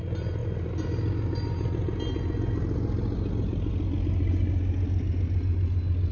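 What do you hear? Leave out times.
Durango & Silverton steam locomotive whistle blowing four blasts, long, long, short, long, the grade-crossing signal, each a steady chord of several tones. A steady low rumble runs underneath.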